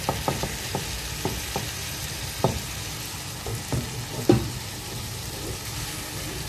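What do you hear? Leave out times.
Shrimp masala sizzling steadily in a pot, with scattered light clicks and knocks as vegetables are dropped in and a wooden spoon moves through them.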